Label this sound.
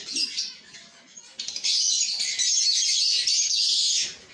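lovebird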